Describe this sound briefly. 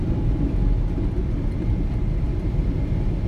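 Boeing 787 Dreamliner takeoff heard from inside the cabin.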